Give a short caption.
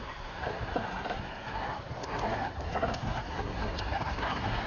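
Mountain bike rolling fast down a loose, rocky dirt trail: tyres crunching over gravel and the bike rattling and knocking over bumps many times, with wind rumbling on the microphone throughout.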